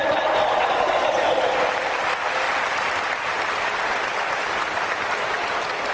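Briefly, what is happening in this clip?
Large stadium crowd applauding steadily.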